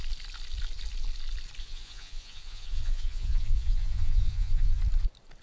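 Breaded brook trout fillets frying in hot oil in a pan, a steady sizzle, with a low rumble joining in the second half. The sizzle cuts off suddenly near the end.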